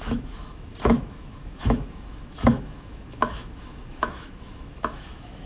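Santoku knife slicing a grilled chicken breast on a wooden cutting board: the blade cuts through and knocks on the board about seven times, a stroke a little under every second.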